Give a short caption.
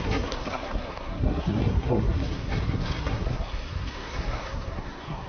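Mountain bike rolling along a dirt singletrack trail: tyre noise and bike rattles under wind buffeting the microphone.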